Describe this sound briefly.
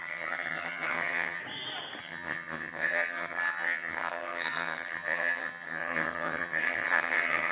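A basketball bouncing on a hardwood gym floor during a youth game, with knocks from play and a steady chatter of spectators' voices in the hall.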